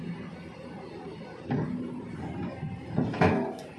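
Hydraulic excavators working in mud: a steady diesel engine hum, broken by two heavy knocks, one a little under two seconds in and a louder one about three and a half seconds in.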